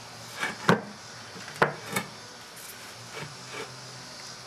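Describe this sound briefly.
Irregular sharp knocks and clinks of wood chunks and metal in a Big Green Egg kamado grill as it is worked with a heat-gloved hand.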